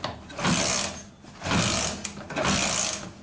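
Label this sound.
motorcycle kickstart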